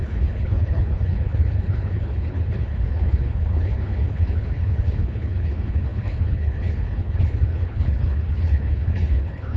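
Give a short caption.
Freight cars of a long Union Pacific train rolling past close by: a steady low rumble of wheels on rail.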